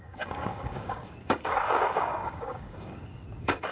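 Two shotgun shots about two seconds apart, one fired at each clay of a simultaneous pair.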